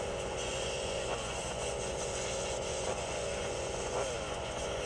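Losi Promoto radio-controlled motorcycle's electric motor whining, its pitch jumping up with each burst of throttle and sliding back down as it eases off, several times over.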